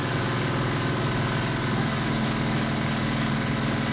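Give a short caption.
Front-loading washing machines running in a spin cycle: a steady mechanical hum of drum and motor.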